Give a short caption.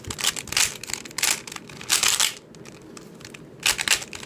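YJ Sulong 3x3 speed cube being turned fast by hand, its plastic layers clicking and clacking. A couple of single clicks come first.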